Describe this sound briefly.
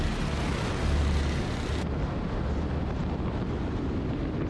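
Wind buffeting the microphone on a moving Indian FTR S motorcycle, mixed with the engine and road noise at cruising speed.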